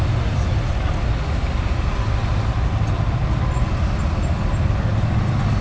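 Steady low rumble of golf carts and side-by-side utility vehicles driving past.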